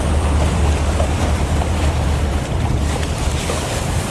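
Small sea waves washing and breaking against a rock breakwater, under a steady low rumble of wind on the microphone.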